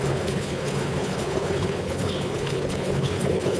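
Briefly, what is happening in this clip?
Kittens chewing and licking rice with sardine, a scatter of small irregular clicks and smacks, over a steady low hum.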